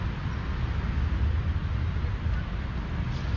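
Steady, wavering low rumble with a faint hiss over it: outdoor background noise with no distinct event.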